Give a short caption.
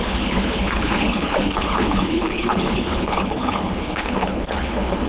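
Cocker spaniel chewing and mouthing chopped green leaves on the floor: faint, scattered clicks and small crunches of its mouth, over a low steady hum.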